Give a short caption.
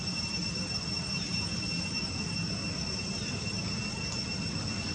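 Insects droning steadily with a constant high-pitched tone, over a low, even background rumble.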